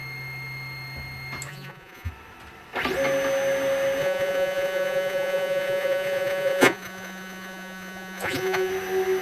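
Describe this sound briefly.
Stepper motors of a self-built ball-screw CNC router driving its axes in a series of separate moves. Each move whines at a steady pitch that glides up as it starts and down as it stops.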